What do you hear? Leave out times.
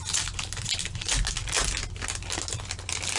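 Plastic wrapper of an Upper Deck hockey card pack being torn open and crinkled.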